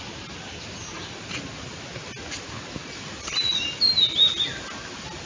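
Bird chirping: a short run of quick, high chirps about three and a half seconds in, over steady background hiss.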